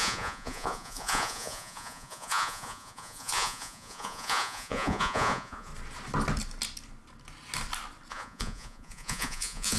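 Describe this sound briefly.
A sealed Leaf Ultimate hockey card box being opened by hand: plastic wrap torn and crinkled, cardboard and plastic packaging scraped, clicked and set down in a steady run of small handling noises.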